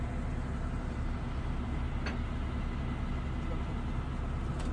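Tadano 50-tonne mobile crane's diesel engine running steadily while it holds the slung engine, a low continuous rumble. Two sharp metal clinks from the lifting chains come about two seconds in and near the end.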